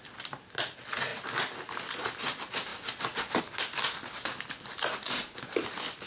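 Packing tape and paper wrapping being picked at and torn off a cardboard parcel: irregular crackling and ripping, with the sharpest rips about half a second in and again about five seconds in.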